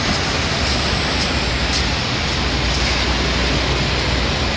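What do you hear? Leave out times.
Steady outdoor background of distant city traffic: a low, uneven rumble with a hiss above it, partly wind buffeting the microphone.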